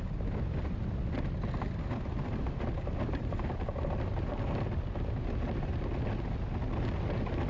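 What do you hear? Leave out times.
Ice boat's steel runners skating over lake ice at speed: a steady, loud rumble and hiss.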